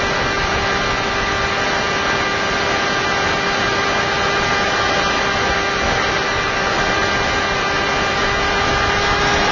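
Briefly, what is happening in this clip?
Electric motor and propeller of a Tek Sumo flying wing in flight, heard from its onboard camera: a steady whine at a nearly constant pitch over a rush of air noise.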